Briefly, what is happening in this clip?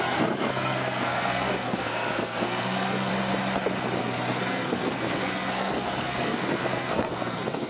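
Diesel engine of an articulated dump truck running steadily as it drives across the sand, with a faint high whine above the engine note.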